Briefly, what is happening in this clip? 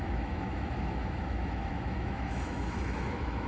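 Steady low background rumble of room noise.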